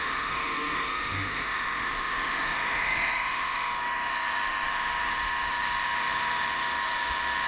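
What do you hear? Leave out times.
Small electric hair trimmer buzzing steadily as it cuts a doll's hair.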